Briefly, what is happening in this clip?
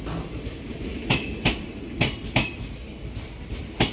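Railway coaches rolling past, their wheels clacking over the rail joints.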